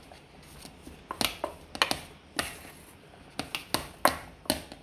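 A metal spoon clinking and scraping against a stainless steel bowl while mashing raw cornstarch with palm oil. Sharp, irregular clinks come in small groups, beginning about one and a half seconds in.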